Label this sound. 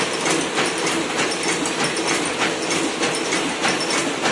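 printing press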